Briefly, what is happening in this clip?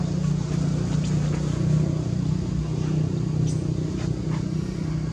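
Steady low hum of a motor vehicle engine running nearby, with a few faint clicks.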